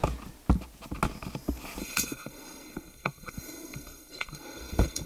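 Scattered light knocks and clicks at irregular intervals, the sharpest about two seconds in: footsteps and handling noise of a person moving slowly at a doorway in a debris-littered abandoned room.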